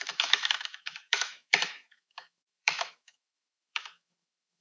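Typing on a computer keyboard: a fast run of keystrokes through the first second, then slower, separate keystrokes and short bursts about every half second.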